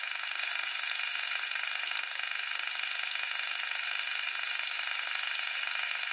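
Steady hiss of band noise from a transceiver's speaker tuned to 27.670 MHz upper sideband, with no station coming through.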